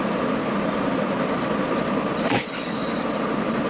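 A single sharp click or snap about two and a half seconds in, with a brief high ring after it, over steady room hiss.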